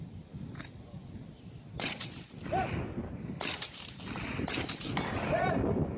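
Shots from a 10.5-inch 5.56 short-barreled rifle fired at a slow, aimed pace: four loud sharp shots about a second or more apart, with fainter cracks between them. A short voice call follows several of the shots.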